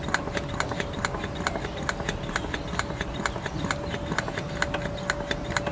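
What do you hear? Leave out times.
Vacuum pump running.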